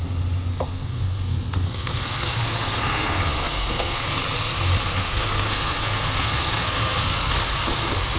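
Chopped onions sizzling in hot oil in a kadai; about one and a half seconds in, wet curd-marinated chicken goes into the pan and the sizzle jumps to a loud, steady hiss that holds as it is stirred.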